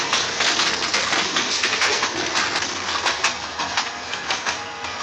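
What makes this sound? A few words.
freight train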